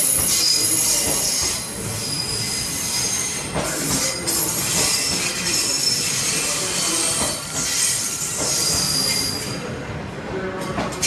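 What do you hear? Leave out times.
Blue JR 24-series sleeper coaches pulling out of the station past the platform, wheels rumbling and knocking over the rail joints.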